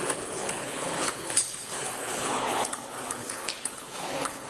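Table tennis ball clicking sharply and irregularly against the bats and table during a rally, over a steady background hum.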